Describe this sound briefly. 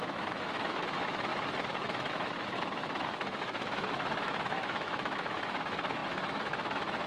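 Large wooden crank rattles (Ratschen, the clappers that replace church bells in Holy Week) being cranked, giving a continuous, rapid wooden clattering.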